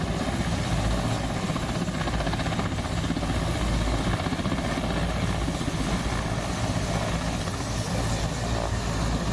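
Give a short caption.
Large military transport helicopter running on the ground with its main rotor turning, waiting to take off: a loud, steady rotor and turbine whir.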